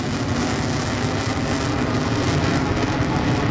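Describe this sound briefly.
Jet noise from a USAF F-35A Lightning II's single afterburning turbofan, loud and steady during an air-show display pass.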